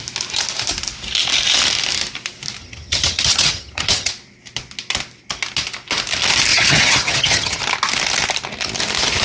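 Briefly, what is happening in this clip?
Clear plastic protective film being peeled off a new dishwasher's stainless steel front.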